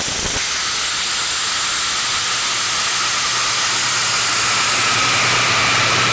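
Compressed air hissing steadily out of an opened tap on the 1942 Leroi compressor's air tank, with a faint whistle that slowly falls in pitch.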